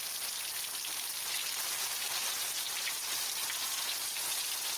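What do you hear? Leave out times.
Heavy rain falling steadily on a grassy yard and patio: a dense, even hiss with the fine patter of many drops.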